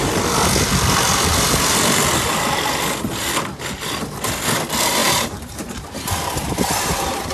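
Continuous rough scraping and crunching as firefighters work at a crashed minivan's broken door window with a hand tool, clearing the glass. The noise breaks off briefly a few times, around three and five seconds in.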